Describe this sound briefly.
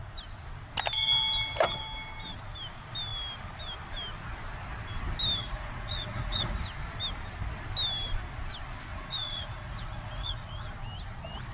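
A large flock of birds flying overhead, calling again and again with short high calls, over a low wind rumble.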